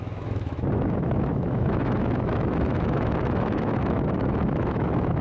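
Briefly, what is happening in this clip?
Wind buffeting the microphone over the running engine of a moving quad bike.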